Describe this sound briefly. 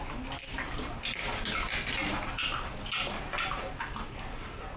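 Close-miked eating sounds: scattered wet mouth clicks and smacks of chewing clams and leeks.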